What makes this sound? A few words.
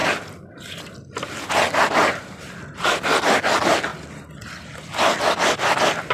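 leaves rubbing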